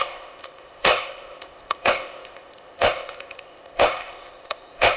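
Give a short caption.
Sledgehammer driving a steel wedge to split a log lengthwise.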